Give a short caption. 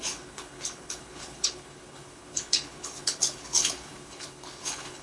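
Eating sounds: scattered, irregular light clicks of chopsticks against plates and chewing of chicken gizzards, over a faint steady hum.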